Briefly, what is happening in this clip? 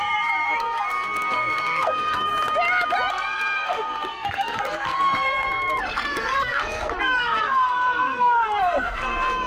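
Many voices calling out together in drawn-out, high-pitched yells, overlapping throughout, like players or fans chanting.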